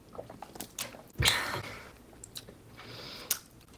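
Drinking from a plastic water bottle: quiet mouth and swallowing sounds with small clicks, and one louder thump and rush of noise about one and a half seconds in.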